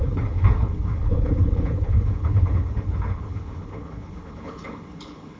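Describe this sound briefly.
Kitchen work: scattered clinks and knocks of utensils and cookware over a steady background hum.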